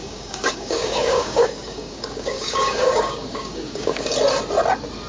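Steel spoon stirring soya chunks and masala in an aluminium pot, scraping and clinking against the pot's sides in irregular strokes, over a light sizzle.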